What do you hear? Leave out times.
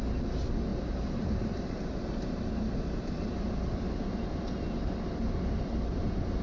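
A car driving along, heard from inside the cabin.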